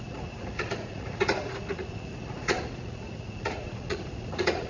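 Golf balls rolling inside a tilted aluminum cake pan, knocking against its sides in a series of faint, irregular clicks, about eight in all.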